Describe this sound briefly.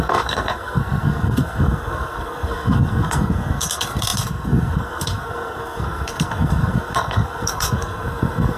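Boiled king crab leg shells cracking and snapping by hand, many sharp cracks scattered throughout, with chewing and lip-smacking between them.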